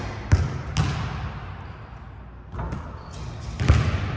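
A basketball bouncing on the court a few times at uneven intervals, with a quieter stretch in the middle; each bounce rings on in the echoing gym hall.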